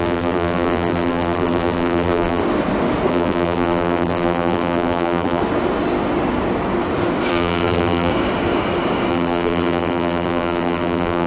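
Sydney Trains K-set double-deck electric train standing at the platform with a steady hum, its doors closing with short clicks in the first half. A high whine comes in about seven and a half seconds in as the train gets ready to depart.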